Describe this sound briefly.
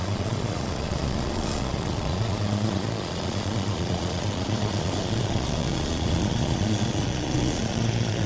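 The small single-cylinder engines of a Craftsman 12.5 hp riding mower and a towed 60-inch Swisher pull-behind mower (13.5 hp) running steadily under load while mowing long grass.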